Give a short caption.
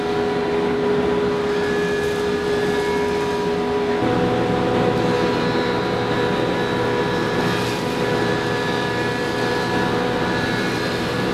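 Power jointer running with its dust collector, a steady machine hum with fixed tones as a white oak board is fed across the cutterhead.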